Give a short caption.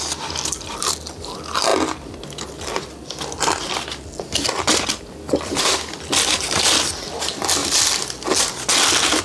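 Fried chicken with a hard crust being chewed close to the microphone, with irregular crunching, along with the crinkling of a paper bag and wrappers being handled.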